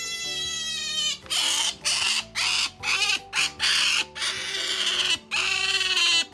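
Asian small-clawed otter begging for fish. A high, held whine comes first, then from about a second and a half in a rapid run of loud, harsh squeals with short breaks between them.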